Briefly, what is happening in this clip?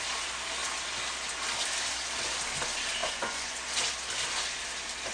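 Rice cakes sizzling steadily in oil and sauce in a frying pan.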